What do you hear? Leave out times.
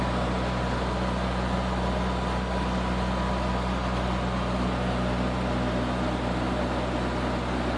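Steady drone of a turboprop airliner's engines and propellers in cruise, heard from inside the cockpit, with a constant low hum and a thin high whine.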